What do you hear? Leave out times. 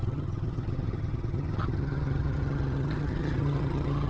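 Honda Pop 110i's small single-cylinder four-stroke engine pulling steadily up a steep loose-dirt climb.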